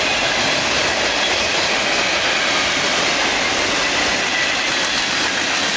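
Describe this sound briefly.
Mixed freight train's cars rolling past close by at about 60 mph: a steady, loud rush of steel wheels on rail.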